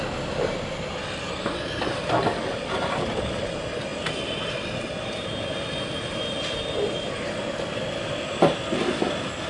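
Soaked rice being tipped from a metal bowl into a large aluminium pot of hot water, with a few short metal clinks and knocks over a steady rumbling noise.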